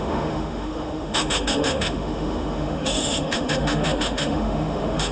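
Male canary pecking and nipping at a finger through the cage bars. It makes faint, scratchy, high ticks in three quick runs of about five or six each.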